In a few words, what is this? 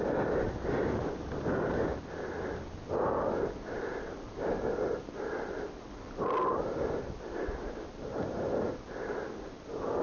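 breathing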